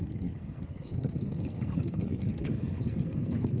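Wind buffeting the microphone on an open boat: a loud, irregular low rumble with no steady pitch.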